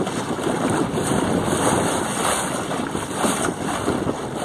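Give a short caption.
Wind buffeting the microphone of a mast-mounted camera on a small sailing dinghy under way, coming in uneven gusts, with the rush of choppy water beneath.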